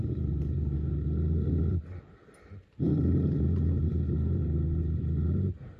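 A dog growling low in two long growls, with a short break about two seconds in: a warning at another dog.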